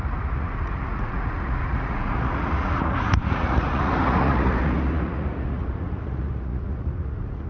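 A car drives past, its tyre and engine noise swelling to a peak about three and a half seconds in and then fading away. A single sharp click is heard just before it passes.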